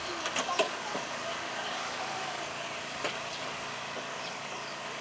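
Hydraulic rescue equipment's power unit running steadily while firefighters work a car door, with a few metal clicks and knocks in the first second and another about three seconds in. Faint bird chirps come through near the end.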